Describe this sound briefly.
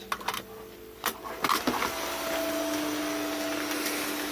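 A few sharp clicks and knocks.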